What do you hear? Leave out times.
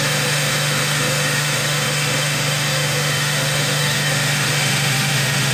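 Universal motor running steadily on an SCR phase-control speed controller: a constant hum with several higher steady tones above it, unchanging in speed.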